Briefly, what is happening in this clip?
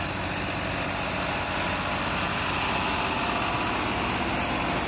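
Diesel farm tractor engines running steadily under load while pulling heavily loaded sugarcane trolleys.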